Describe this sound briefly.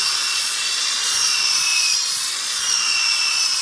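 Handheld electric buffer spinning a foam Powerball polishing ball against a boat hull, its motor whining steadily over the hiss of the pad rubbing in polish.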